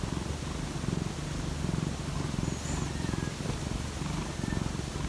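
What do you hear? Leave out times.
Orange tabby cat purring steadily, a faint low rumble, while its scalp is pinched and massaged: the purr of a relaxed, contented cat.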